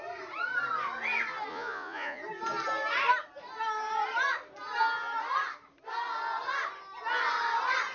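A group of young children's voices shouting and calling out together, loud and overlapping. In the second half they come in short repeated bursts about a second apart.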